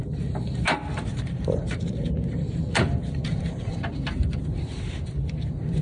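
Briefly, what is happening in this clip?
Pliers working a spring hose clamp on a radiator cooler-line hose.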